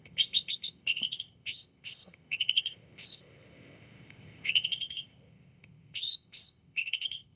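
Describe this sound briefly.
Cucak ijo (greater green leafbird) singing.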